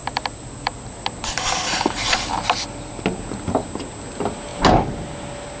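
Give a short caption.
Nissan 720 pickup's driver door being opened, with scattered clicks and a brief rustle.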